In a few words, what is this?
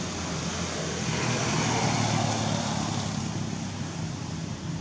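vehicle engine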